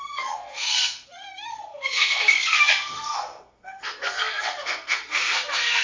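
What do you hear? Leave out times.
Parrots calling.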